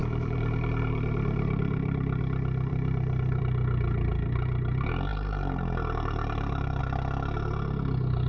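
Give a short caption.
Exhaust of an Abarth 695 Biposto's turbocharged 1.4-litre four-cylinder, heard right at the Akrapovič tailpipe while driving: the note climbs and drops with the throttle, with brief breaks at gear changes.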